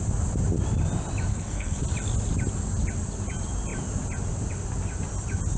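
Wind rumbling on the microphone while cycling, over a steady high-pitched insect drone, with short chirping notes repeating every fraction of a second.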